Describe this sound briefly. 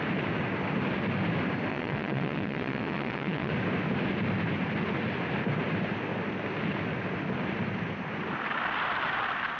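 Molten steel tapping from an LD oxygen converter into a teeming ladle.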